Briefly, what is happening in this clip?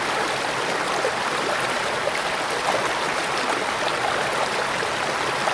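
Fast-flowing creek water rushing steadily, an even hiss with no breaks or single splashes.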